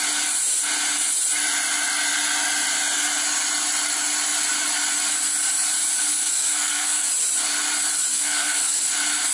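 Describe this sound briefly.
Motor-driven grinding wheel sharpening a sawmill band saw blade, grinding tooth after tooth in a quick, even rhythm over the steady hum of its belt-driven electric motor.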